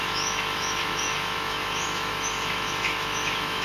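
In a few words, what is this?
dog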